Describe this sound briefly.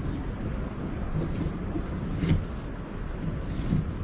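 Insects trilling in a steady, high-pitched chorus, with a few faint clicks.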